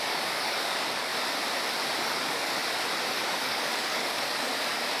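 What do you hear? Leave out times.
Waterfall: fast, muddy river water pouring over a rock slope and churning into white water, a steady, loud rushing.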